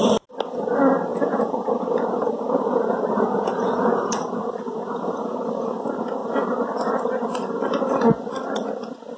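Wild honeybee colony humming on its open comb: a steady, dense buzz after a brief silent break just after the start, with a single knock about seven and a half seconds in.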